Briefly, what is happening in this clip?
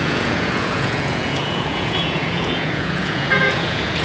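Street traffic heard from the roadside: vehicles passing steadily.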